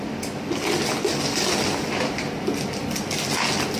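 Plastic packing wrap crinkling and rustling as scissors cut it away from a new bag's handle, with a few sharper crackles.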